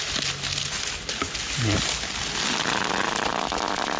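Dry straw rustling and crackling as a straw bundle is pulled and tied tight, with scattered light clicks at first and dense, louder crackling over the last second and a half.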